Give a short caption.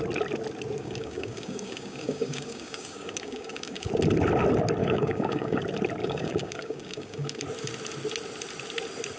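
A scuba diver's exhaled air bubbling out of the regulator, heard underwater.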